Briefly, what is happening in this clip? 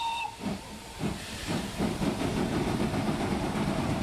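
Steam locomotive starting a train under heavy load.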